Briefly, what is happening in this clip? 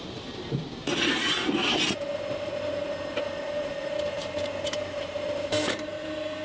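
Cast-iron woks being handled.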